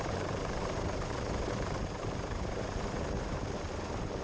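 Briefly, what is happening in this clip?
Helicopter rotor and turbine engine running steadily, heard from on board the aircraft as a loud, even drone with a faint constant hum.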